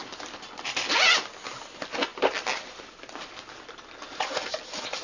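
Zipper on a Tumi laptop messenger bag being pulled open in several short strokes, the loudest about a second in, as a pocket is opened.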